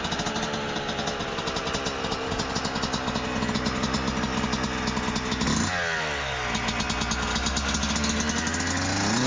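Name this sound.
dirt bike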